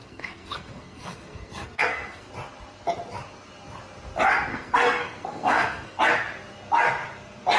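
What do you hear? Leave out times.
French bulldog barks at a robot vacuum cleaner.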